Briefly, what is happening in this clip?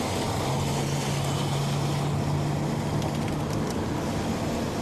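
Car engine and tyre noise heard from inside the cabin.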